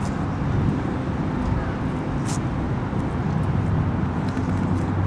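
Steady low drone of a moving car, road and engine noise.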